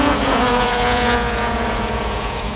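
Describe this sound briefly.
Race car engine heard from an onboard camera inside a TC1600 touring car, running steadily at speed.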